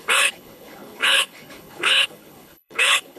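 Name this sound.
bird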